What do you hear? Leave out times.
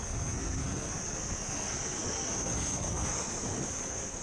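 Surf breaking and washing over shoreline rocks, with wind buffeting the microphone.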